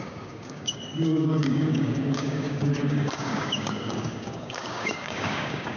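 Badminton rally: rackets striking the shuttlecock in sharp smacks about once a second, and court shoes squeaking on the court mat. About half a second in, a low voice holds a note for about two seconds.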